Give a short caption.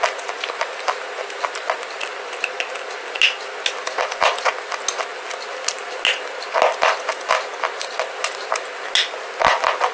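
Close-miked crunching of a white clay bar being bitten and chewed: clusters of sharp cracks and crackles with short pauses between them.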